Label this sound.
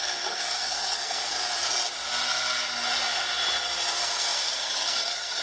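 wind-up toy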